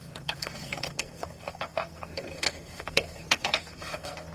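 Steel crab hook being worked into a mud crab hole, giving faint, irregular metallic clicks and taps, sharpest a little after three seconds in. The clicks are the rod knocking against rock, not a crab fighting back against the hook.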